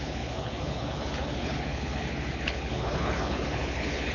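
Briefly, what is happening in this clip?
Outdoor packaged air-conditioning unit running.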